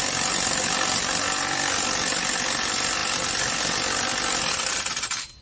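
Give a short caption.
Corded electric impact wrench working on the drive pulley and clutch nuts of a Yamaha X-max 300 scooter's belt drive. It gives short bursts that spin down with a falling whine and a few sharp clicks.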